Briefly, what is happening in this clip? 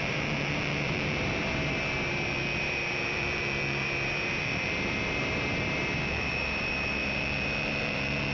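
RC Super Cub model plane's motor and propeller running steadily, heard very loud from a camera riding on the plane: a constant high whine over rushing noise, with a lower hum that fades in and out.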